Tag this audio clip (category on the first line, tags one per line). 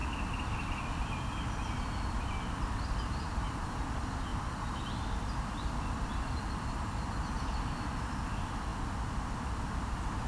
Soundscapes > Nature
alice-holt-forest
nature